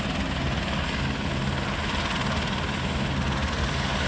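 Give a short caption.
Helicopter running on the ground after landing, its turbine engine and rotor giving a steady drone.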